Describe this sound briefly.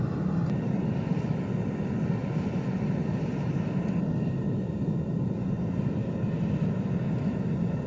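Gas-fired melting furnace running, its burner making a steady rushing noise as scrap aluminium melts in the crucible.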